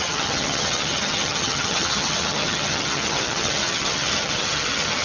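Heavy rain falling on a city road, a steady hiss, with traffic driving through the wet street.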